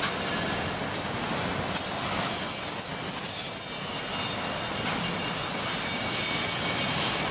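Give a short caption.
Freight cars rolling past on the rails with a steady rumble of steel wheels on track.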